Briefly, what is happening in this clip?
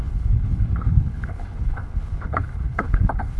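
Choppy water lapping and splashing against the hull of a Mako 12 Angler pedal kayak: many small, irregular splashes over a low, unsteady rumble of wind on the microphone.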